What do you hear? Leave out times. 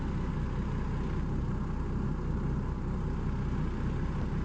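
A motorboat's engine running steadily, heard from on board, with a constant low hum.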